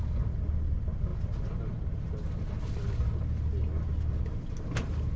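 A sailing yacht's engine running steadily at low revs under motor, a low rumble. Two sharp clicks come about five seconds apart.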